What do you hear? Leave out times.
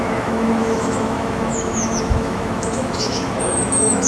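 Small songbirds calling and singing: short high chirps and quick downward-slurred notes.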